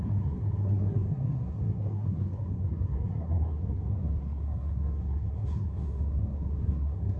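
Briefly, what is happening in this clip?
Cummins ISL9 diesel engine of a NABI 40-foot transit bus, heard from on board, running with a steady low rumble.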